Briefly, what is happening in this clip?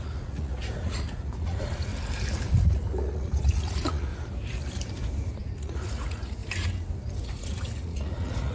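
Water poured from a stainless-steel pot onto potted plants, trickling and splashing into the soil.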